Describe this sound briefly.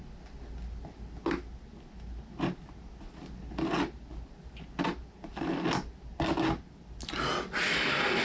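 A plastic welder's hot tip scraping and tapping as it presses a wire mesh screen down into a plastic RC truck body, giving scattered light clicks and scrapes.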